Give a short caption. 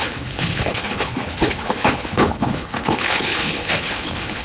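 Clear plastic bags crinkling and rustling while white plastic socket and switch plates are handled and bagged, with irregular clicks and clacks of the plastic plates knocking together.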